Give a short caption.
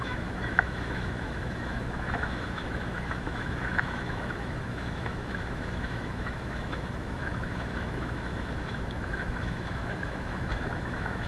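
Steady rush of river water past a paddled kayak.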